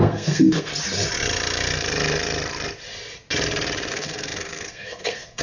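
A sudden knock as a toe slams into furniture, with a second hit a moment later, followed by harsh rasping noise that drops out briefly twice.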